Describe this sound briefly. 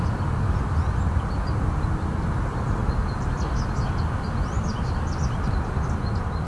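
Outdoor field ambience: wind rumbling on the microphone, with faint bird chirps scattered through.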